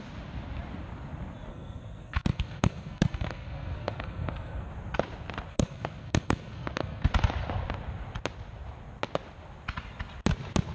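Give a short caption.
Aerial fireworks shells bursting in quick, irregular succession: dozens of sharp bangs over a continuous low rumble of echoing booms.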